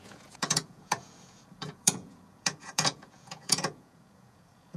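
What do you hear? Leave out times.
Ratcheting ring spanner clicking in irregular bursts, with metal clinks, as the bolts holding the seat runners to the car floor are tightened.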